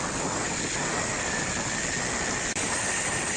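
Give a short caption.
Handheld electric drill with a spade bit boring a hole through a laminated wardrobe door panel.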